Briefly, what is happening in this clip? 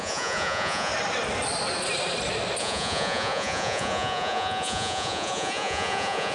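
Gymnasium hubbub: many people talking at once, echoing in the hall, with a basketball bouncing on the wooden court now and then.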